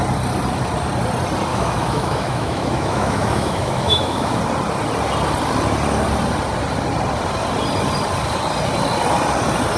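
Steady road traffic noise from passing cars and trucks on a busy city street, with one brief high-pitched sound about three and a half seconds in.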